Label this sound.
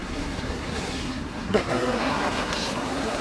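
ice skates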